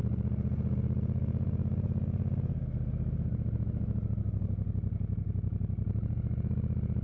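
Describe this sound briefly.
Triumph Scrambler 1200 XC's 1200 cc parallel-twin engine running loud and steady as the bike is ridden, its note dropping and picking back up a few times as the throttle is eased and reopened.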